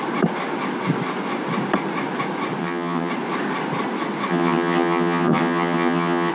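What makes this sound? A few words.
computer mouse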